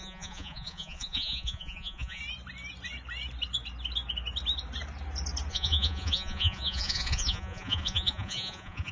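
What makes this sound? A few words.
goldfinch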